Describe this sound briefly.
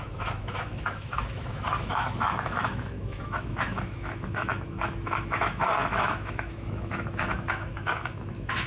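A cat eating wet food out of a small tin can: irregular wet clicks of chewing and licking, with small scrapes against the tin.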